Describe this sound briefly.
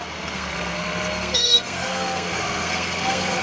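JCB 3DX backhoe loader's diesel engine running.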